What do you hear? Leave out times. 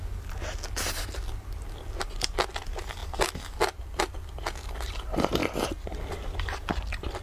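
Close-miked eating: a mouth chewing soft steamed bun, with many short wet smacks and clicks over a steady low hum.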